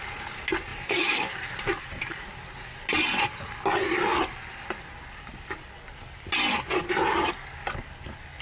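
A metal spatula scrapes and stirs around a large aluminium pot of onion, tomato and yogurt masala as it fries, in repeated short strokes. A steady sizzle of frying runs underneath.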